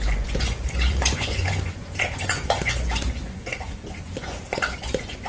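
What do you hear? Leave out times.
A dog lapping water from a stainless steel pot, a long run of wet lapping splashes and drips.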